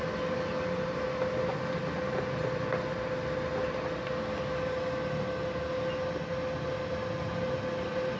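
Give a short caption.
Multipro MMA 120 G-KRK IGBT inverter stick welder at 61 amps with a 2.6 mm electrode.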